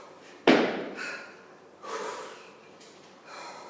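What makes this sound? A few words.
breathing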